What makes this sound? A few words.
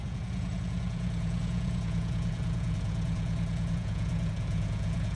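motorcycle engine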